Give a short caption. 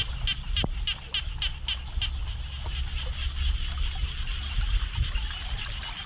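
A steady, high-pitched night chorus of frogs and insects in the early rainy season.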